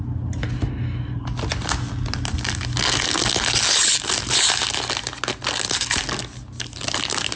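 Foil wrapper of a jumbo baseball card pack crinkling and tearing as hands peel open its crimped end; the crinkling starts about a second in and is loudest around the middle, with a brief lull near the end.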